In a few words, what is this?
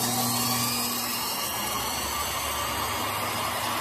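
electric motor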